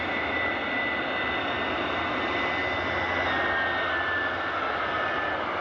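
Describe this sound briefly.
Twin rear-mounted turbofans of a business jet running at taxi power: a steady jet rush with a high whine.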